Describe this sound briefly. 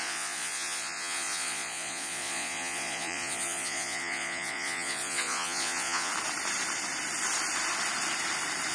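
Glowing red-hot handcuffs quenching in a bucket of ice water.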